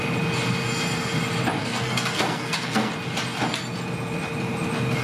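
Steady mechanical rush and constant hum of a blacksmith's forge, with a few light clicks and taps in the middle.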